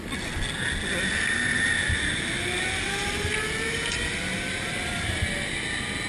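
Zip line trolley running down the steel cable as a rider launches: a steady whir with several thin tones slowly gliding in pitch. A sharp click right at the start.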